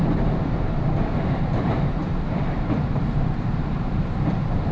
Yangpu District, Shanghai - Line 8 (Shanghai Metro)
from Huangxing Park Station to Middle Yanji Road Station, Binaural recording, Zoom H6+ Soundman OKM II
Shanghai, China, 26 November 2013, 14:51